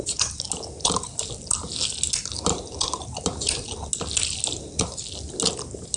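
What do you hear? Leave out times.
Close-miked chewing and mouth sounds of a person eating rice with fish curry by hand, with many short wet clicks and smacks.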